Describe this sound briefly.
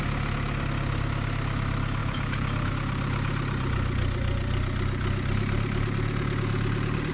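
Farm tractor with a front loader and rear-mounted boom sprayer running steadily as it drives off across a grass field.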